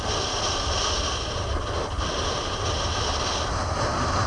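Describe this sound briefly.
Wind buffeting the microphone in a steady low rumble, over choppy water splashing and washing against a concrete embankment.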